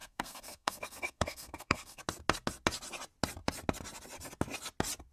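Chalk writing on a chalkboard: a rapid run of short scratching strokes and taps, stopping about four and a half seconds in.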